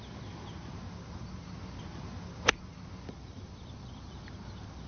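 A single crisp click of a wedge striking a golf ball on a short chip shot, about two and a half seconds in.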